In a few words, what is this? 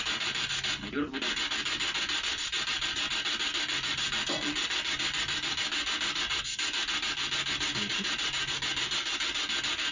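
knock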